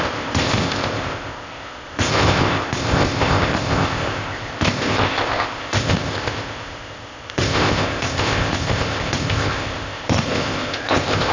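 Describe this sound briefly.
Aerial firework shells bursting in rapid, irregular succession.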